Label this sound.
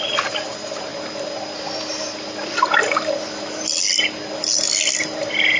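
water splash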